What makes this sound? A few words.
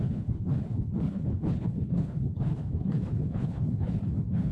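hands on microphone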